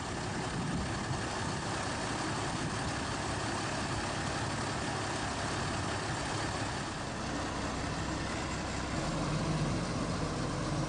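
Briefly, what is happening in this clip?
Diesel engine of a Peterbilt 310 front-loader garbage truck running.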